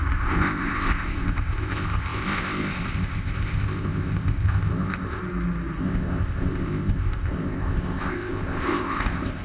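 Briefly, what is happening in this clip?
Lancia Delta Integrale's turbocharged 2.0-litre four-cylinder engine under hard acceleration, its pitch climbing and dropping again and again through gear changes and corners, with a constant deep rumble underneath.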